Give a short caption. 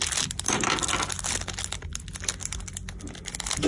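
Small plastic zip-lock bag crinkling and rustling as it is handled and opened to take out AA batteries.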